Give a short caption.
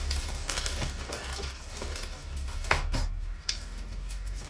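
Crumbled gym chalk, powder and small dried chalk-reform chunks being scooped and rubbed between fingers: soft powdery crumbling with a handful of sharper crunches scattered through, over a low rumble.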